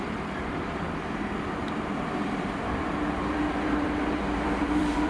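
Class 66 diesel-electric freight locomotive, with an EMD two-stroke V12 engine, running as it approaches hauling tank wagons. A steady low rumble grows slowly louder, with a level hum that strengthens from about halfway.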